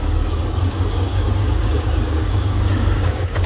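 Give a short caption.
A vehicle driving slowly over a dirt track, heard from inside the cab: a steady low engine rumble with road and cab noise.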